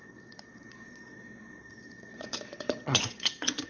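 After a quiet stretch, a quick cluster of hard plastic clicks and knocks near the end as PVC pipe fittings are handled and pushed together.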